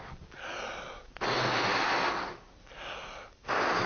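A man blowing up a rubber balloon by mouth: faint breaths, blowing air into the balloon and breathing in between, about four in all.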